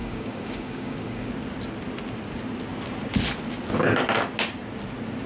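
Hand-handling noise from craft work with jute twine: a few short clicks and rustles about three and a half seconds in, over a faint steady hum.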